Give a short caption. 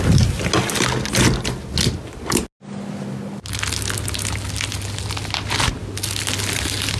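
Hands squeezing and kneading thick foamy slime in a tub, giving a dense run of sharp crackles and pops.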